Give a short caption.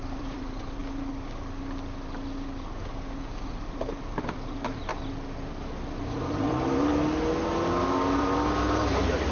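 Subaru Legacy Touring Wagon 2.0GT's EJ20 turbocharged flat-four heard at the exhaust, idling steadily with a few sharp clicks.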